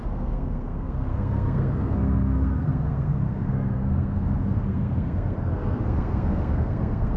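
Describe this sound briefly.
Road traffic on the bridge: a steady low rumble.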